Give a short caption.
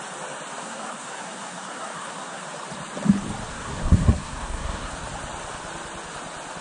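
Steady rush of river water flowing over rocks.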